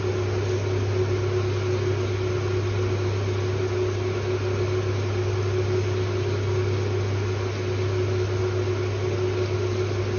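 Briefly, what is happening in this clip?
Steady low mechanical hum with a constant tone above it, unchanging throughout.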